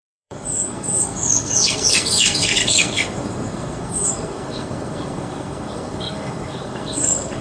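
A small songbird calling: a few high, thin chirps, then a burst of rapid chattering notes lasting about a second and a half from about one and a half seconds in, and single high chirps near the middle and near the end, over a steady low background hum.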